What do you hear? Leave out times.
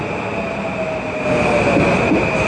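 Metro-North M8 electric multiple-unit train running past on the rails with a steady high wheel squeal and a motor whine falling in pitch as it slows.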